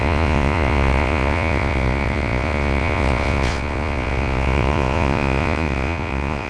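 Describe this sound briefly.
Diesel locomotive engine running steadily: a deep drone with a thin whine above it that creeps slightly higher in pitch. It is a real recording of an SNCF BB 67400 diesel, dubbed over the model train.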